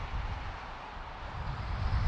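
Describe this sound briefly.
Jet engines of a Boeing 777-200ER (GE90 turbofans) rumbling as the airliner rolls out on the runway after landing.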